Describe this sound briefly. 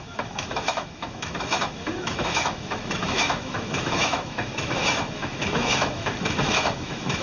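Water-powered up-and-down frame saw (oppgangssag) running and cutting a large pine log.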